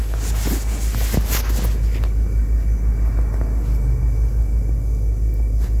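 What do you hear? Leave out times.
A steady low rumble.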